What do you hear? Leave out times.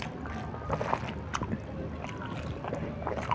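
Close-up chewing and biting of a person eating rice, dal and onion saag by hand, with many small, irregular wet clicks of fingers mixing food on a steel plate.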